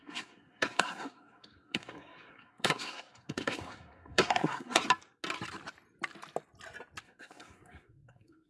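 A metal ladle scraping and clanking against a large metal cooking pot as raw chicken pieces and fried onions are stirred, in irregular knocks that thin out near the end.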